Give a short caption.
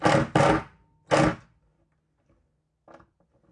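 Cordless driver sinking large screws into a cabinet hinge mounting plate.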